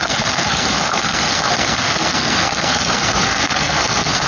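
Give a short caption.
Shallow spring-fed stream water running and trickling steadily.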